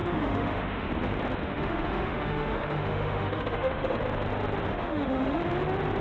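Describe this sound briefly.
FPV quadcopter's electric motors whining, the pitch rising and falling with the throttle.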